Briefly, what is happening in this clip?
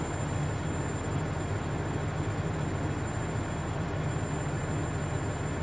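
Heavy truck's diesel engine idling steadily, a low drone heard from inside the cab.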